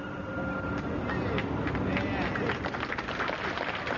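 An audience clapping steadily, with crowd murmur beneath, in a live open-air recording.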